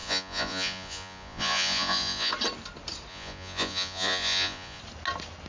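Garden trampoline's metal springs and frame clinking and creaking as a child moves and lands on the mat, with a few sharp knocks.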